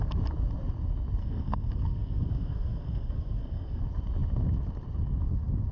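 Mountain bike rolling fast down a dirt trail: wind rumbling on the microphone over tyre noise, with a few sharp clicks and rattles from the bike near the start and again about one and a half seconds in.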